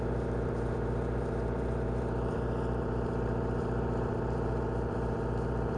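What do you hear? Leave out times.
A boat's engine running steadily at constant speed, a deep even drone.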